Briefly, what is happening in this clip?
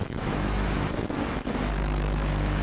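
FPV racing quadcopter's brushless motors picked up by the onboard camera's microphone, loud and continuous, with brief dips several times as the throttle is cut.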